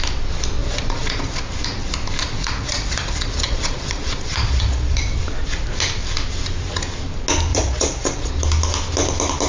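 Sugar, butter and cinnamon being rubbed together by hand in a glass bowl into a crumbly topping: a steady run of fast, gritty scratching clicks that grows louder and denser for the last few seconds.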